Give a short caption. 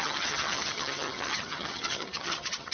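DGI1500 single-shaft shredder tearing up trash bins.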